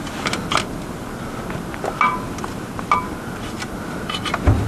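Light metallic clinks and taps of a hand tool and parts against a new clutch pressure plate as it is fitted to the flywheel, with two sharper ringing clinks about two and three seconds in.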